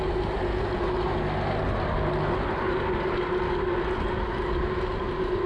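Wind and road noise from riding a bicycle, picked up through a foam wind muffler on a handlebar-mounted GoPro Hero 7 Black: a steady rush with a low rumble and a constant hum, the wind noise damped by the foam.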